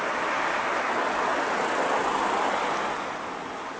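A passing vehicle on the street: a rush of tyre and road noise that builds, peaks about two seconds in, then fades away.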